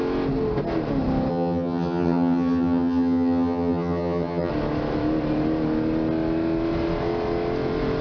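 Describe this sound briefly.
C5 Corvette Z06's LS6 V8 at race pace, heard from inside the cabin: loud, its pitch climbing under acceleration and dropping back several times as the car works through the corners.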